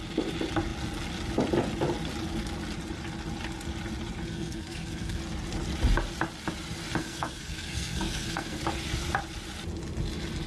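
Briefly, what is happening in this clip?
Chopped red peppers and tomatoes sizzling in oil in a frying pan, with the clicks and scrapes of a wooden spatula stirring them.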